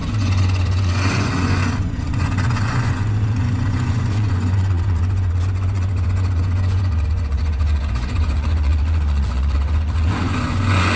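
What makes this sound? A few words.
car engine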